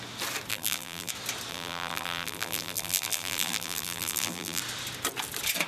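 Shattered pickup rear-window glass, held together by tint film, crackling and crunching as the sheet is peeled and pulled out of the frame: many sharp irregular snaps starting about half a second in. A steady low hum runs underneath.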